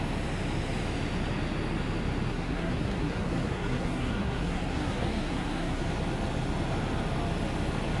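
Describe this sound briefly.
Steady jet aircraft noise on the airport apron from the parked Air Force One, a Boeing 747-based VC-25A: an even rumble with a thin, constant high whine over it.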